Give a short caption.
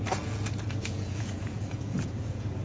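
Steady low hum of a self-serve coffee vending machine.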